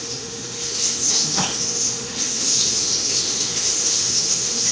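Sweet potato slices sizzling and crackling in hot oil in a frying pan as they are turned over with a fork; the sizzle grows louder about a second in.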